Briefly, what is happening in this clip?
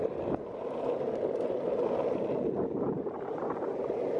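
Longboard wheels rolling over rough asphalt: a steady rolling rumble that swells and eases a little as the board moves along.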